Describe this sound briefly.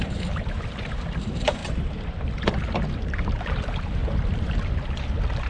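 Wind on the microphone and water along the hull of a sailboat under way, a steady low rumble.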